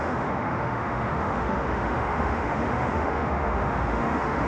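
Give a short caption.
Road traffic.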